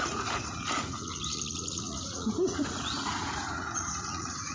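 High, steady chirping of birds and insects, with a few sharp clicks in the first second.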